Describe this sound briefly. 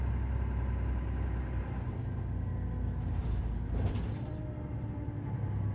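Mercedes-Benz Citaro O530 city bus's diesel engine idling at a standstill, a steady low rumble.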